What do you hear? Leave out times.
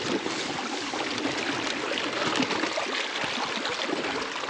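Shallow rocky creek water rushing and splashing around an electric dirt bike as it is ridden slowly through the stream, with a few knocks.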